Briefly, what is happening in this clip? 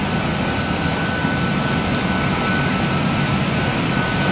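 Steady ambient drone of a large underground station concourse: an even mechanical hum and rush of air.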